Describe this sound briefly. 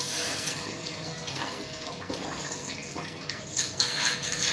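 Water spraying from a handheld health-faucet sprayer onto a plastic split-AC air filter and splashing into a ceramic sink, a steady hiss as the spray pressure rinses the trapped dust out.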